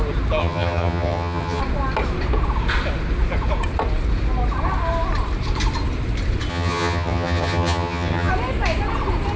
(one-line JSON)
{"title": "BiHu Park, Taipei City - in the Park", "date": "2014-05-04 10:37:00", "description": "Construction works of art, Aircraft flying through, Walking to and from the sound of the crowd, Frogs sound", "latitude": "25.08", "longitude": "121.58", "altitude": "19", "timezone": "Asia/Taipei"}